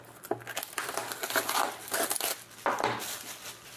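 Plastic shrink-wrap being peeled off a sealed trading-card box and crumpled by hand, an irregular crinkling and crackling, with a sharp tap a little before three seconds in.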